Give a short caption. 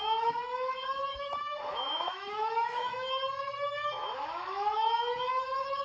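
Fire alarm voice-evacuation speakers on a Simplex 4100ES system sounding the whoop tone.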